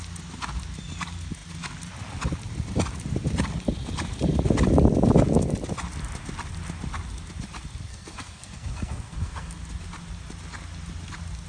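Hoofbeats of a horse cantering on a sand arena: a steady, even rhythm of soft thuds. About halfway through a brief, louder rush of noise rises over them.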